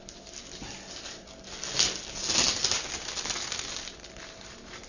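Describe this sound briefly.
Clear plastic packaging bag crinkling and rustling as it is handled and opened, in irregular bursts with a few sharp crackles.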